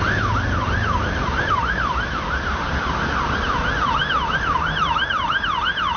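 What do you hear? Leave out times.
Ambulance siren passing on a city street: a slow rising and falling wail.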